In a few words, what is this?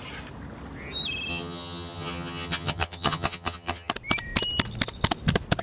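birds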